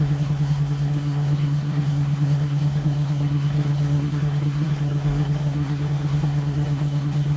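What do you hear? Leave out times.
Tarot 680 Pro hexacopter's six motors and propellers humming steadily in flight, heard through its onboard camera: a loud, even low hum with a faint high whine above it.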